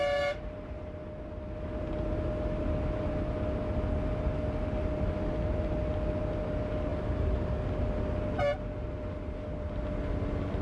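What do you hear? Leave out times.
Bus horn blowing long blasts over the bus's engine and road noise heard inside the cabin.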